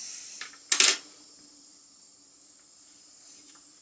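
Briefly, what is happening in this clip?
Small metal clicks and clinks as the metal insert of a WWII-era lighter is handled and turned in the fingers.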